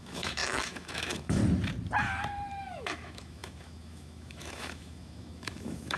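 A hockey stick clicking on a ball and inline skate wheels rolling on concrete, then one loud hard thunk about one and a half seconds in as the shot is struck. A short cry falling in pitch follows.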